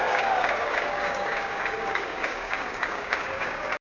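Applause from a group of people, with many individual hand claps, slowly fading and cutting off abruptly at the end.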